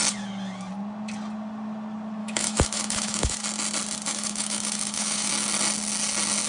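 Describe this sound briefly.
Electric arc welding on a steel transplanter frame.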